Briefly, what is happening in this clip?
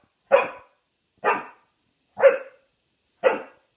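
Brittany spaniel barking in play.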